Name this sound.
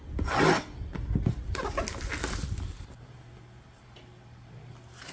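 cardboard box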